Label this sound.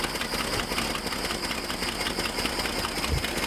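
truck engine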